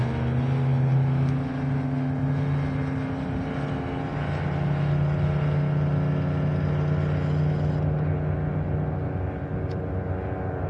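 Outboard engine of a Hydrostream Viking performance V-hull boat running flat out at speed across the water, a steady, loud drone.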